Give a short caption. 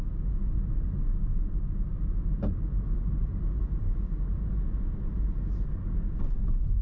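Steady low rumble of a car driving at road speed, engine and tyre noise heard from inside the cabin, with a few faint ticks.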